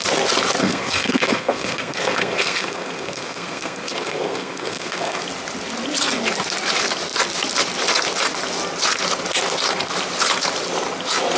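Red floam, tiny foam beads in a stretchy binder, squeezed and pulled apart by hand, giving faint, irregular crackling and crunching.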